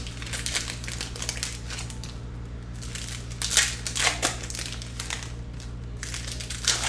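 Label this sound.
foil wrapper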